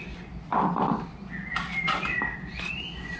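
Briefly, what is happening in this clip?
A gloved hand wiping down an engine's flywheel: soft rubbing with a few light knocks.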